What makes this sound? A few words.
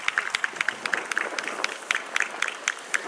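applause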